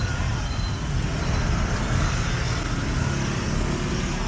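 Steady road-traffic noise from a busy city street: a continuous low rumble of passing vehicles.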